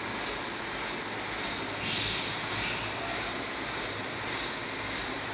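Heavy cargo truck's diesel engine running steadily close by, a loud even drone echoing in the ferry's enclosed vehicle deck.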